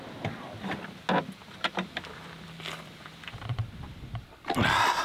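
Handling noise at the back of a camper van: a series of light knocks and clicks as things are moved in and out of its wooden drawer. About four and a half seconds in comes a loud, brief rustle, the camera being handled up close.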